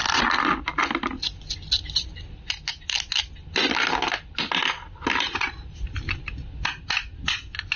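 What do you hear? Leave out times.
Wooden toy knife tapping and sliding against plastic play-food pieces on a plastic board, with short rasping tears as hook-and-loop-joined halves are pulled apart, and clicks and taps as pieces are handled and set down.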